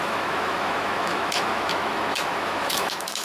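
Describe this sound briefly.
Scissors snipping along the shell of a mantis shrimp: irregular sharp clicks and crunches as the blades cut through the hard segments, over a steady background hum.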